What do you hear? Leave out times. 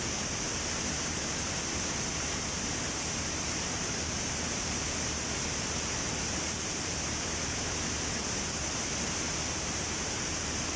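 Van's RV-10 single-engine propeller aircraft in level flight: a steady, loud rush of airflow with a low, even drone from the engine and propeller underneath.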